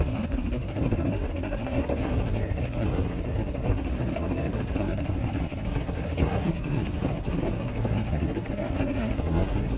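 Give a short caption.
Narrow-gauge steam locomotive No.3 'Sir Haydn' of the Talyllyn Railway, heard from its cab while running along the line. There is a steady rumble and clatter from the engine and the wheels on the track, with a steady hum running through it and scattered clicks.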